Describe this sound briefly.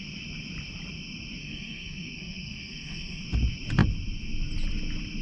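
Night insect chorus: a steady, continuous high-pitched trilling over a low rumble.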